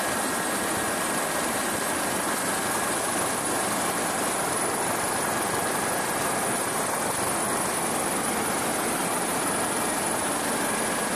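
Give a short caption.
Helicopter noise heard from on board.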